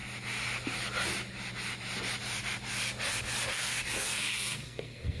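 A sponge rubbing back and forth over painted trim, a scrubbing hiss in repeated strokes. Low thumps near the end.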